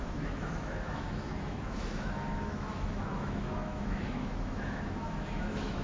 Hof van Busleyden, Mechelen, België - Tower bells
[Zoom H4n Pro] Bells of the tower as heard through sounds from the museum exhibitions.
Mechelen, Belgium, February 2019